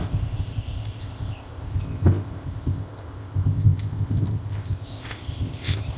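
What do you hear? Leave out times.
Footsteps and a few sharp knocks over a low, uneven rumble, with faint chirps in the background.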